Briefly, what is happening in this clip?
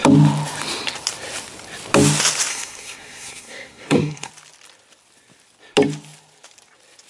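Axe chopping into a resin-filled pine knot (fat lighter) in a log.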